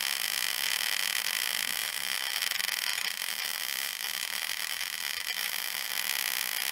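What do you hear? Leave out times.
Wire-feed welder arc running a long continuous bead, welding a steel wear rod onto a snowmobile ski, with a steady crackle.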